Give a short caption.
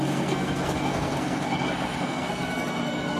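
Cummins-engined MAN 18.240LF single-deck bus running at a steady engine speed, heard from inside the passenger saloon as a steady low drone.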